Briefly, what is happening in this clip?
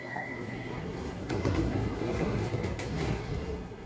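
London Underground 1972 Stock tube train at the platform.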